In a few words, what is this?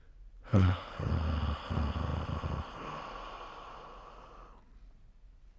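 sigh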